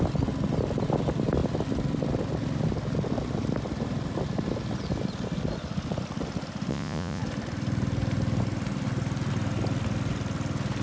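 Long-tail boat engine running steadily underway, with irregular knocks and splashes over it in the first half; the drone grows steadier and a little louder about seven and a half seconds in.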